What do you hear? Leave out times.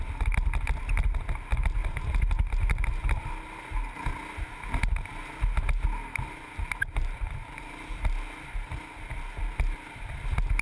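Honda CRF450X single-cylinder four-stroke dirt bike engine running under way on a trail, heard from a helmet-mounted camera. Wind buffets the microphone heavily throughout.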